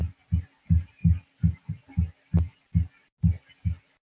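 A rapid run of short, low thumps, about three a second, over a faint steady hum.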